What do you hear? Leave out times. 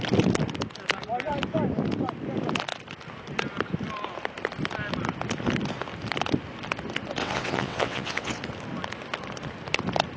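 Five-a-side football being played on an artificial pitch: players' distant shouts and calls, with many sharp taps and ticks throughout.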